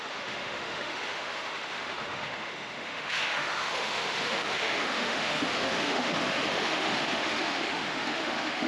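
Toyota 300 Series Land Cruiser driving through a muddy puddle: steady rushing and sloshing of water pushed aside by the tyres, growing suddenly louder a little over three seconds in as the vehicle reaches the camera.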